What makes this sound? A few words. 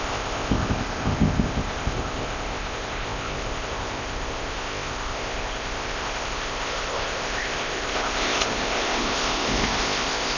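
wind and water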